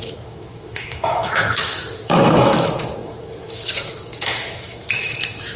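Hands handling wires and small metal parts on a wooden wiring board: a string of light taps and clicks, the loudest a knock about two seconds in, and a short metallic ping about four and a half seconds in.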